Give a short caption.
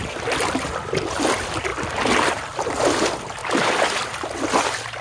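Fast, flooded river water rushing and splashing close to the microphone, with irregular surges of splashing as a person swims and wades across the current.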